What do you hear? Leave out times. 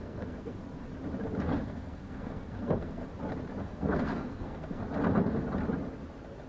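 City bus heard from inside while driving.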